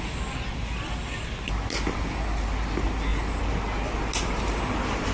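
Sharp knocks of a cricket ball making impact, a few isolated ones over steady background noise: the loudest is about one and a half seconds in, with a fainter one just before it, and another strong one comes about four seconds in.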